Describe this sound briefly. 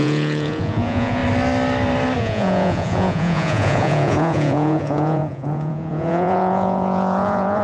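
Rally car engines revving hard in turn as several cars drive fast over a loose gravel stage: the BMW M3 E36 and a Mitsubishi Lancer Evo. The revs repeatedly climb and drop with gear changes and lifts off the throttle, and tyres scrabble on the gravel.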